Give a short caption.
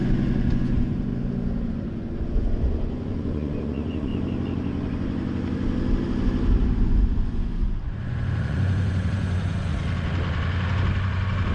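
Toyota LandCruiser 76 series engine running steadily while driving.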